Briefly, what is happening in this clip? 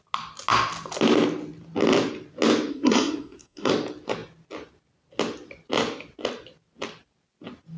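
A person biting into and chewing hard white chalk, with a string of sharp, irregular crunches.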